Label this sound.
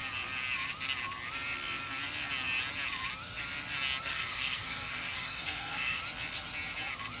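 rotary tool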